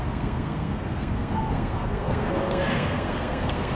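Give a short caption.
Indistinct chatter of museum visitors over a steady low background hum in a large stone-walled hall.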